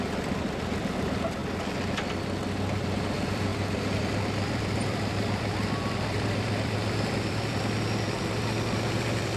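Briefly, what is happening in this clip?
International Harvester farm tractor's diesel engine running hard under load as it pulls a weight-transfer sled, with a high whistle that climbs slowly in pitch.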